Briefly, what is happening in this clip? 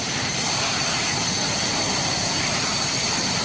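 BAE Hawk T1 jet trainers taxiing, their Adour turbofan engines running at taxi power: a steady high whine over a broad, even rush of jet noise.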